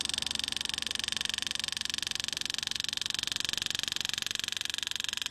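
Power-assisted (pneumatic) engraving handpiece running, a fast steady high-pitched buzz of rapid hammer strokes driving the graver as it cuts into a coin.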